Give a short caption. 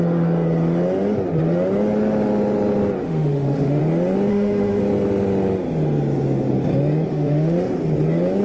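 Yamaha Phazer II snowmobile's two-stroke engine running under way.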